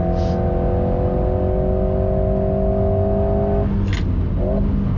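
Alpine A110S's 1.8-litre turbocharged four-cylinder pulling at full throttle in fifth gear, heard inside the cabin, its note rising slowly with speed. About four seconds in the driver lifts off for braking: the steady note breaks off and a brief hiss follows.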